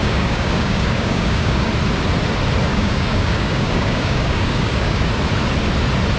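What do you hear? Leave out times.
Muddy river water pouring over a low concrete weir and churning in the rapids below: a loud, steady rush of water.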